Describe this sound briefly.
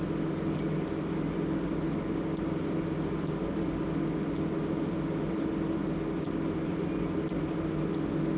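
A steady machine hum, like a small motor or fan running, with a few faint scattered ticks.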